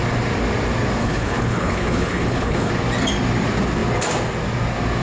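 Steady low hum of an electrical room, with a few faint knocks and then one sharp metal clack about four seconds in.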